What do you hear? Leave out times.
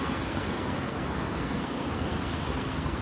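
City street traffic.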